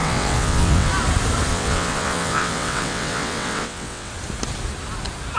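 Wind buffeting the microphone: a heavy rumble that eases off about four seconds in, leaving a softer hiss, with faint distant voices.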